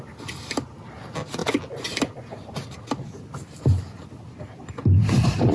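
Hands working the action of an AEA HP SS PCP air pistol: a series of small metallic clicks, then a heavy knock about four and a half seconds in, followed by low rumbling handling noise.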